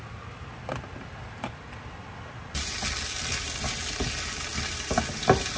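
A pot of soup simmering quietly with a couple of light clicks, then about two and a half seconds in, rice cakes and gochujang frying in oil in a pan: a steady sizzle with a silicone spatula stirring and scraping through them.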